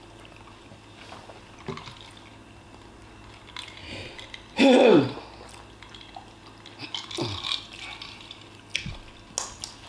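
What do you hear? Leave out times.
Mukbang eating and drinking sounds: a man drinking water from a glass, with soft mouth and chewing noises.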